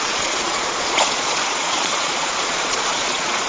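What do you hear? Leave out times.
Small mountain stream rushing over rocks.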